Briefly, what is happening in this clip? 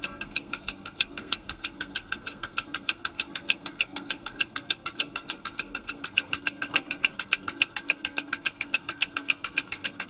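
Small two-cylinder model Stirling engine running.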